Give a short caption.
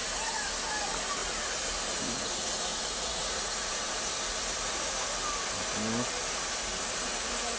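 Steam hissing steadily from an ABT rack steam locomotive.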